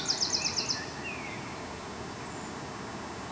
Rue Devant les Grands Moulins, Malmedy, Belgique - Morning birds, bells at 8 am.
Drone from the air conditionning, or electric?
Tech Note : SP-TFB-2 AB microphones → Sony PCM-M10.
Liège, Wallonie, België / Belgique / Belgien, 17 April, 08:00